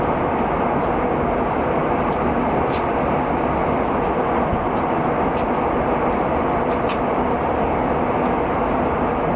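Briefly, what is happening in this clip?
Steady airliner cabin noise in cruise flight: the even rush of the jet engines and the air over the fuselage, low and unchanging.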